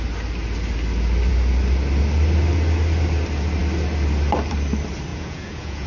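Low, uneven rumble, with one sharp metallic click about four and a half seconds in from hand tools working in a diesel truck's engine bay.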